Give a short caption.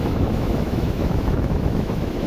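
Rough sea surf washing over a flooded shoreline, with strong wind buffeting the microphone into a heavy, steady low rumble.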